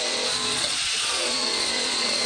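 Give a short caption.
Corded Eastwood Contour SCT surface-conditioning tool running under load, its abrasive wheel stripping paint off a car trunk lid. A steady motor whine whose pitch wavers slightly as the wheel is pressed and swept across the panel.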